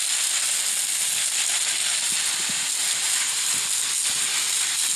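Garden hose spray nozzle jetting water onto crystals and a wire mesh sifting screen: a steady hiss of spray with splashing.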